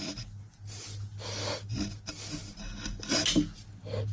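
Knee clamp lever and screw on a Kearney & Trecker 2HL horizontal milling machine being worked by hand: irregular short metal scrapes and rubs, with a couple of sharp clicks about three and a half seconds in. A low steady hum runs underneath.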